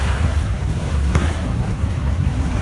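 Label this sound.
waves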